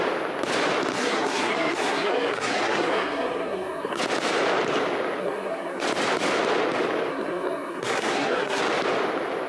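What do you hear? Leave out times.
Firework cakes firing a dense barrage of overlapping shots and crackling bursts.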